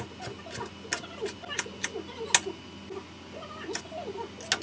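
Kitchen knife dicing soft food on a cutting board: irregular sharp taps of the blade striking the board, with one louder knock about halfway through.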